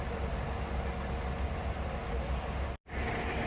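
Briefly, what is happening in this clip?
Heavy diesel engine of a fire apparatus idling steadily, a deep low rumble under a constant hiss.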